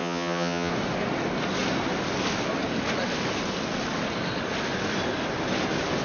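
Motor yacht cruising past: an even, unbroken rush of water from its wake, mixed with wind noise on the microphone.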